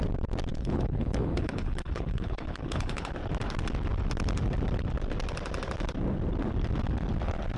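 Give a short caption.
Repeated bursts of rapid machine-gun fire from a WWII air-battle demonstration, over a constant low rumble of piston warbird engines.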